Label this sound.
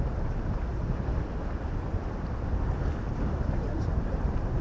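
wind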